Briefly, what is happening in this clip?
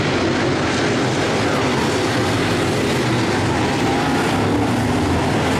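Several dirt late model race cars' V8 engines running hard as the pack laps the dirt oval, a loud, steady drone of many engines together.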